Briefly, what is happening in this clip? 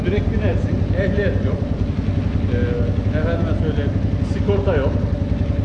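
Kuba TK03 motorcycle's small single-cylinder engine, enlarged from 50 cc to about 180-200 cc, idling steadily, with voices talking over it.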